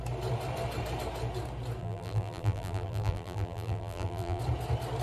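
Electric sewing machine running steadily: a motor hum with rapid needle clatter as it top-stitches across the edge of a cotton bag.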